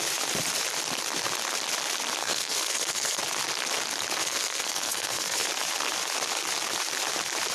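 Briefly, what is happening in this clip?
Steady rain falling on vegetation and the ground, with many individual drops ticking close by.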